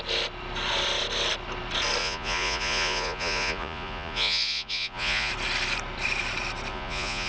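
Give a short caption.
A turning chisel cutting ridges into a small piece of fir spinning on a wood lathe.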